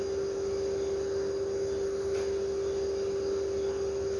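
A faint, steady hum on a single tone over quiet room noise.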